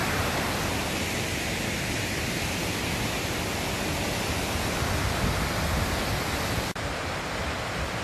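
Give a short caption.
Tortum Waterfall pouring down a rock face into its pool: a steady, loud rush of falling water.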